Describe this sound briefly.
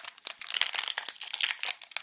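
Trading card pack wrapper being torn open and crinkled: a few faint clicks of handling.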